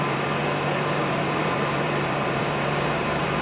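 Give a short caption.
Steady low hum under an even hiss that does not change: quiet workshop room tone.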